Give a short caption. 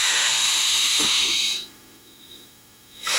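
Alternate-nostril breathing (anulom vilom pranayama): three faint, slow, hissing breaths through one nostril while the other is pressed shut, with short pauses between them.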